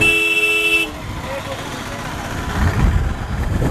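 A vehicle horn sounds once, steady for about a second, in city traffic. It is followed by the low running, road and wind noise of a Royal Enfield Continental GT 650 motorcycle on the move, swelling briefly a little after the middle.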